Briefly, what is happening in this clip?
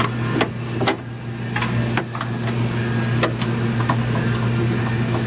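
Dixie Narco 5591 vending machine refrigeration unit running: a steady electric hum over airflow noise, with scattered ticks and rattles.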